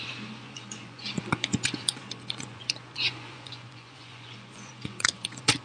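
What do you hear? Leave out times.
Keystrokes on a computer keyboard: scattered sharp clicks.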